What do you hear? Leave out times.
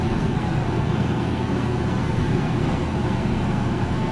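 Steady low hum with hiss, the room's background noise, unchanging throughout.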